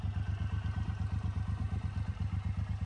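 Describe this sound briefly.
Suzuki Boulevard M109R's 1783 cc V-twin engine idling steadily, its exhaust note even and unchanging.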